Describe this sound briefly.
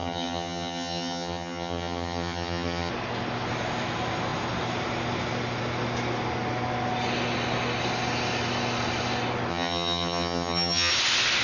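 Electric commuter train standing at the terminal platform, its on-board equipment humming steadily.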